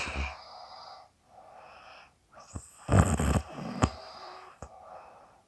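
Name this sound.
snoring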